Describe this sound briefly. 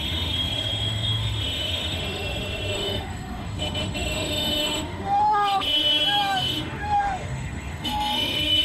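Several vehicle horns honking at once in long held blasts.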